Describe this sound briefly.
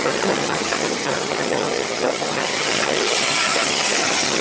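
Steam locomotives, class 52 no. 52 3879 and class 65 no. 65 018, running past in steam: hissing steam and the clatter of wheels on the rails.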